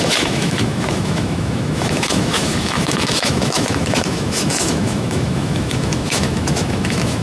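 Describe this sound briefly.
Sheets of origami paper rustling and crinkling as they are folded and creased by hand, with irregular small crackles and taps.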